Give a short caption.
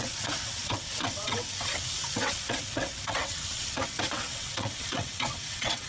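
Noodles sizzling on a hot flat griddle, with a metal spatula and tongs clattering and scraping against the iron in many quick, irregular strikes as they are tossed.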